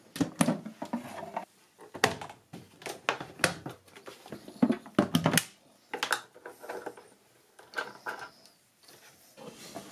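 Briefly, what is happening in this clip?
Portable typewriter carrying case being handled: scraping and sliding across a wooden table, with a run of sharp knocks and clicks from the case and its metal latches.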